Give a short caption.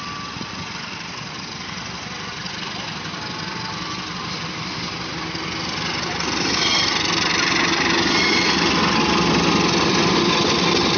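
A CC 201 diesel-electric locomotive approaches and passes close by with its engine running.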